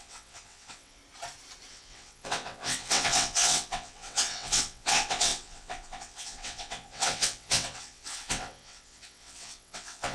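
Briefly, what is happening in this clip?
Plastic grille cover of a Broan 655 bathroom heater/fan/light being handled and worked onto the ceiling housing: irregular clicks, taps and scrapes of plastic against the housing.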